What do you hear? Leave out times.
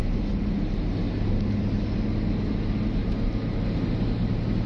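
Car cabin noise at steady highway cruising speed: a continuous low engine drone over an even tyre-and-road rumble.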